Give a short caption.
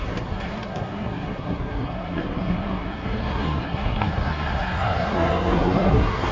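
Wind buffeting the microphone of a moving bicycle.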